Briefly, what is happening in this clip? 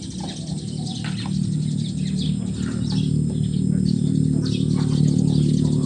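Diesel poured into the fuel tank of a Kubota ER65 engine.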